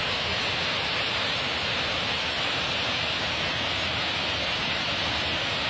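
Water pouring over a stone weir into a churning pool below: a steady, unbroken rush.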